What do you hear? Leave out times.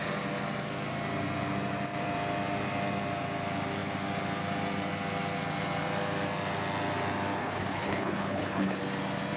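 Ride-on lawn mower with a front-mounted cutting deck, its engine running steadily under load while mowing grass.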